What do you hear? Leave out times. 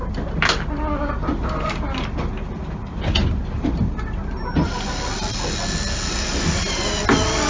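Cordless drill driving screws into a wooden coop door frame in several runs.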